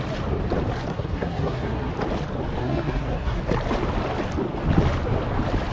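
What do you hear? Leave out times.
Shallow seawater splashing and sloshing as someone wades through it, with wind buffeting the microphone in uneven gusts.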